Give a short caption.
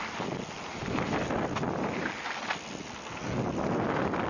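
Mountain bike riding down a gravel trail, heard from an action camera on the bike or rider: wind rushing over the microphone mixed with tyres rolling on loose gravel and small clicks and rattles from the bike.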